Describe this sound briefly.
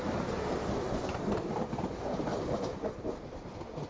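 A train going by on the tracks, its wheels clicking over the rail joints.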